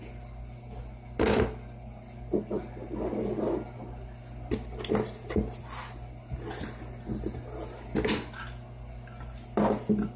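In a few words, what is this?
handling noise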